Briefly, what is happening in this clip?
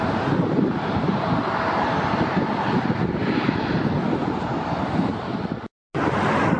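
Steady roar of a jet airliner on final approach, mixed with road traffic.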